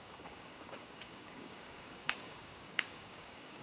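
Mostly quiet, with a few faint ticks and two short sharp clicks about two and three seconds in, from fingers handling a foil-wrapped chocolate gold coin.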